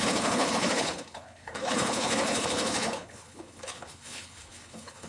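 Electric sewing machine stitching fast in two runs of about a second and a half each, with a short pause between them; it stops about halfway through.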